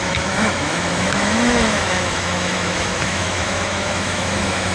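DJI Mavic Pro Platinum quadcopter hovering and manoeuvring, its propellers humming steadily with small shifts in pitch as the motors adjust, over a hiss of wind. Two faint clicks in the first second and a half.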